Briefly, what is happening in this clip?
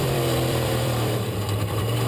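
Dirt-track race car engine heard from inside the car, loud and continuous, its pitch climbing as it is driven hard down the straights and dropping as the throttle is lifted into the turns, over and over, lap after lap.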